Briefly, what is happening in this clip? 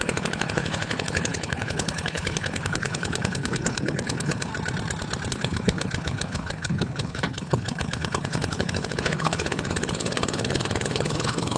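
Single-cylinder diesel engine of a two-wheel walking tractor running steadily under load as it pulls a tillage implement through dry soil, with a fast, even firing beat.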